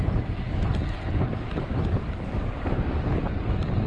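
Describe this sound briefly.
Wind buffeting the microphone of a handlebar-mounted camera on a moving mountain bike, with the rumble of the tyres over brick paving and scattered small clicks.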